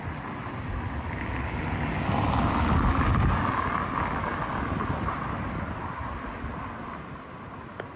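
A vehicle passing by, growing louder to a peak about three seconds in and then fading away, with wind buffeting the microphone.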